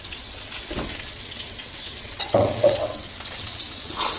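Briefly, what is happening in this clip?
Ground urad dal batter sizzling in hot sesame oil in a kadai, with a steady high hiss.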